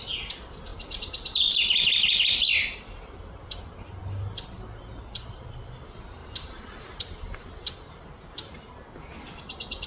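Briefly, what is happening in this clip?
A bird singing.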